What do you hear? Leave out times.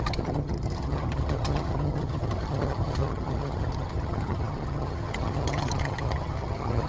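Wind buffeting the microphone over the wash of sea water, a steady low rumble. Now and then small sharp knocks and rustles break through.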